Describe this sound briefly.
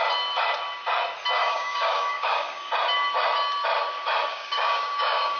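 Steam chuffing from the onboard sound system of a Broadway Limited Reading T1 4-8-4 model locomotive running along the track, an even, steady exhaust beat.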